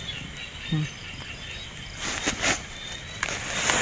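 Grass and weeds rustling as a hand works through them to pull up a staked fishing line, in two bursts in the second half, the later one louder.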